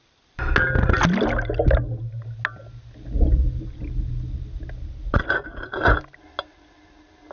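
Underwater camera housing moving through the water, picking up water gurgling and sloshing with sharp clicks and knocks against the housing over a low hum; two loud knocks come near the end before it goes faint.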